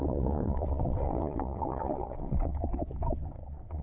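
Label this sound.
water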